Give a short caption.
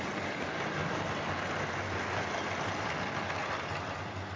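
Mainline OO gauge Class 42 Warship model locomotive running on model railway track: a steady motor hum with wheel-on-rail rumble.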